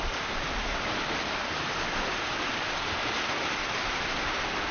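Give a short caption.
Ocean surf breaking and washing on the beach.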